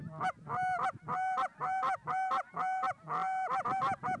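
Canada goose honking: a steady string of repeated honks, about two a second, that turn quicker and shorter near the end.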